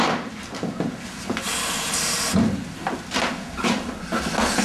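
Glassware and cupboard knocks and clatters, with a kitchen tap running for about a second roughly two seconds in, as a glass of water is fetched.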